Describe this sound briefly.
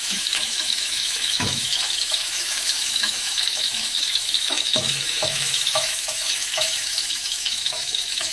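Oil sizzling steadily in a nonstick wok while sautéed bell pepper and carrot strips are scooped out with a spatula.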